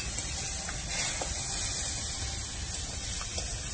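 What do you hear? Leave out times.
Potatoes and spice paste sizzling in hot oil in a wok, with a steady hiss and a metal spatula scraping and clicking against the pan as it stirs.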